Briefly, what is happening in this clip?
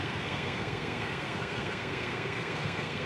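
CSX hopper cars of a freight train rolling past, a steady rumble of steel wheels on rail with a few sharp clacks along the way.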